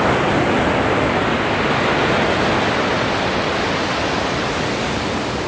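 Ocean surf breaking and washing up a sandy beach, a steady rushing wash. A brief low thump comes near the end.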